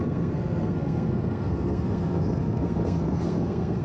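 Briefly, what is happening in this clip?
A boat's engine running steadily and loudly while under way on the river, with the rush of noise that goes with it. A few sharp knocks cut through it now and then.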